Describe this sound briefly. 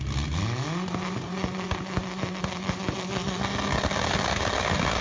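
Turbocharged Chevrolet Chevette drag car's engine idling.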